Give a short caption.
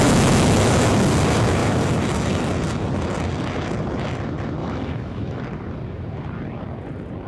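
Ballistic missile's rocket motor firing at lift-off from a rail-car launcher.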